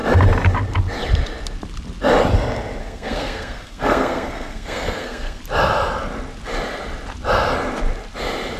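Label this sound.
breathing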